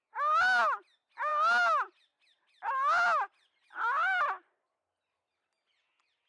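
A man imitating a bird's call with his voice: four loud calls about a second apart, each arching up and then down in pitch.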